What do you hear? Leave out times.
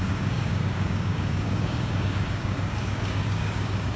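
Steady low drone of urban background noise.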